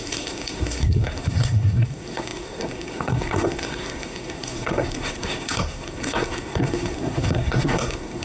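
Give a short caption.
Stainless fork and knife clicking and scraping against a waffle maker's nonstick plate while croffles are lifted out, with clinks on a plate.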